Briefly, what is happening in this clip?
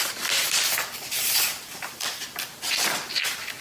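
Paper pages of a picture book rustling and flapping as they are turned, in several short swishes.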